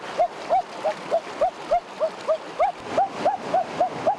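Fast mountain stream rushing and splashing over rocks, with a rapid, regular series of short chirping calls on top, about four a second, each rising then falling in pitch.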